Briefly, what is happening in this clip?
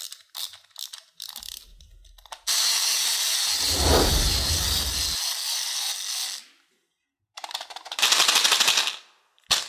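Small hard candy-coated chocolates clicking and rattling against a plastic toy case as it is handled and opened.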